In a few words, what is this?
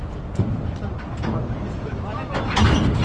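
wind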